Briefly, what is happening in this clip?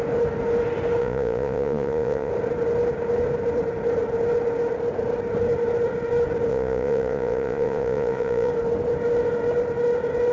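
Steady wind and road noise on a bicycle-mounted camera riding along a highway shoulder, with a steady hum throughout.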